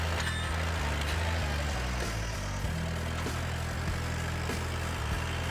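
Farmall tractor engine running as the tractor drives slowly along, with a few sharp knocks.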